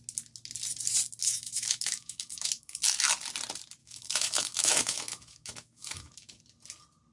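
Foil baseball-card pack wrapper crinkling in the hands and being torn open: a run of sharp crackles and rips that stops about five and a half seconds in.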